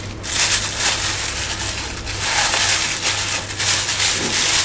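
Plastic cling film crinkling and rustling as it is peeled off a foam tray of raw chicken gizzards, in uneven bursts with brief pauses about a third of a second and two seconds in.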